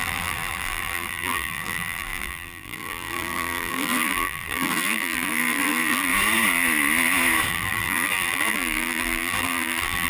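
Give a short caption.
Dirt bike engine being ridden hard, revving up and down with the throttle in several long loud pulls and easing off between them.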